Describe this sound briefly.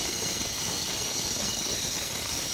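Electric concrete cutter's diamond blade running through a wet concrete slab, a steady machine whine.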